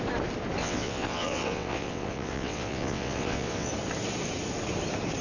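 Strong wind buffeting the tent, a dense steady rumble with a few light clicks and flaps of the fabric.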